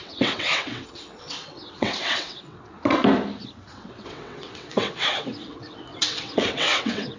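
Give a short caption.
Large kitchen knife chopping through dough and striking a floured wooden board.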